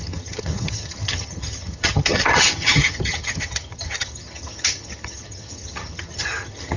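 Quick footsteps on a wooden floor with knocks from the handheld camera being carried. About two seconds in comes a loud cluster of clattering handling noise, followed by scattered clicks and rustles at a computer desk.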